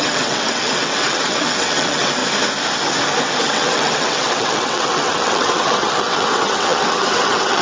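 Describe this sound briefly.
Packer 750 horizontal grinder running while grinding wood, its diesel engine and grinding mill making a loud, steady mechanical din as the discharge conveyor throws out chips.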